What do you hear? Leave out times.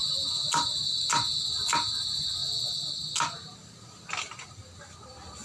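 Cleaver dicing a red onion on a wooden log chopping block.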